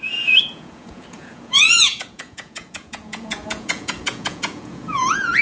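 Indian ringneck parakeet calling: a short chirp, then a loud arched squawk, and near the end a wavering, rising warble. Between them comes a quick run of sharp clicks, about five a second, for a couple of seconds.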